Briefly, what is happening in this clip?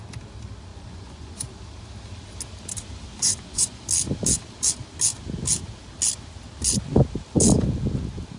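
Steel wrenches working a brass fitting on a sprinkler backflow-prevention manifold.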